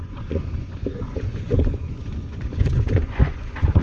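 Wind buffeting the microphone of a chest-mounted action camera while a Transition Patrol carbon mountain bike rattles and clatters over rough trail, with several harder knocks about three to four seconds in.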